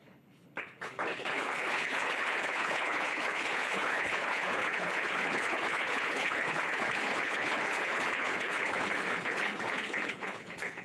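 Audience applauding, starting about half a second in, holding loud and steady, then dying away near the end.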